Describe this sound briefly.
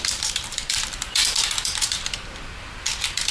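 Typing on a computer keyboard.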